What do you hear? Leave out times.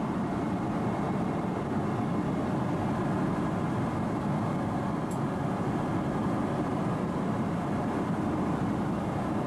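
Steady cabin drone of a Boeing 777-300ER in cruise, its GE90 engines and airflow heard from inside the cabin.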